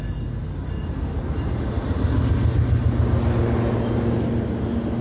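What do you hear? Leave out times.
Diesel-electric freight locomotives passing directly below.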